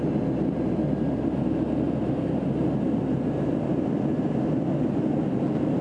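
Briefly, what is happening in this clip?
Jet airliner cabin noise in the climb: the steady drone of the turbofan engines and airflow over the fuselage.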